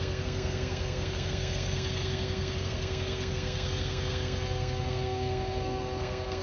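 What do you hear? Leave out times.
A vehicle engine idling steadily, with a constant low hum and a few held tones.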